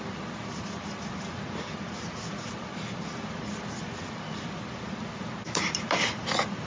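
Kitchen utensils knocking and clinking against cookware: light scraping ticks at first, then five sharp clinks in quick succession near the end, over a steady low hum.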